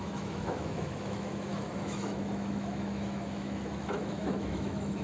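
UD Quester truck's diesel engine running with a steady hum as the truck and its loaded flatbed trailer roll slowly over a steel ramp grating, with scattered clanks and knocks.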